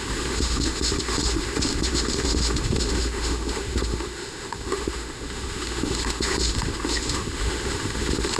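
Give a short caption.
Mountain bike ridden fast down a dirt forest trail: tyres crunching over the ground and the bike rattling and knocking irregularly over bumps, with wind rumbling on the camera's microphone.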